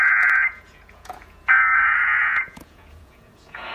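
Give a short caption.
Emergency Alert System activation sounding through a TV speaker: three short bursts of screechy SAME header data.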